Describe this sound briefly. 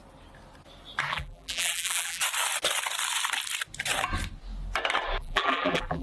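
Food-preparation handling sounds.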